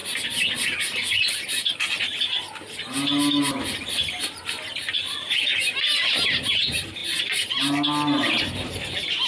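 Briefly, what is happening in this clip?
Many small birds chirping and twittering without a break.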